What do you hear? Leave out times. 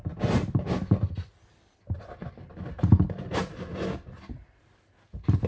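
Hands forcing a plywood centering ring down inside a large cardboard rocket body tube: irregular scraping, rubbing and knocking of wood against the tube wall and fins, a tight fit that takes effort. The sound comes in stretches that cut off suddenly several times.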